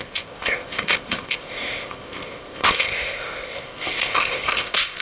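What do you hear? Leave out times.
Plastic parts of a spring-powered airsoft pistol being handled and fitted back together: scattered clicks and light scraping.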